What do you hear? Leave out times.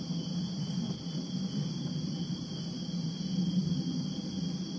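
Crickets chirping in a steady night-time chorus, a continuous high trill, over a low steady hum.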